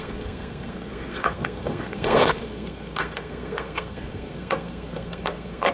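Light scattered clicks and taps of hand tools and small fittings being handled on a brass live-steam model locomotive, with one brief, louder scraping noise about two seconds in.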